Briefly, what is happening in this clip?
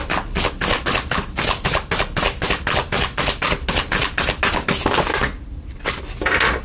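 A tarot deck being shuffled by hand.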